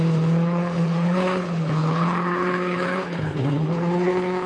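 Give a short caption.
BMW E30 rally car's engine held at a steady high pitch.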